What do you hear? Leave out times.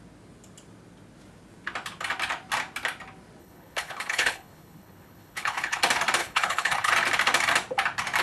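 Computer keyboard typing in irregular bursts.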